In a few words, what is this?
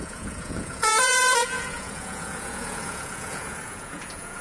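truck horn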